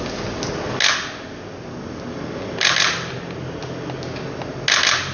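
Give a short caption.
Camera shutters firing at a posed face-off.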